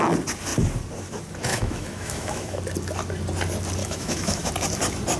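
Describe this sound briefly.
A dog panting and snuffling in irregular bursts as it works its nose and front paw under a couch for a treat, with its paw and body rubbing against the carpet and couch fabric.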